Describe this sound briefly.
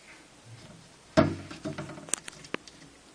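Dry leaf litter and twigs rustling and scraping in short bouts.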